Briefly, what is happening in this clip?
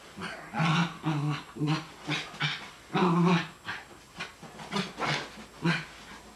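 A West Highland White Terrier play-growling and barking in a string of short bursts as it lunges at hands during rough play.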